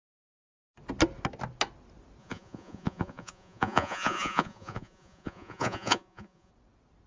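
A run of sharp clicks and knocks, with a short hiss about halfway through; they fade out over the last two seconds.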